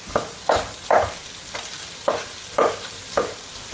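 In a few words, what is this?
spatula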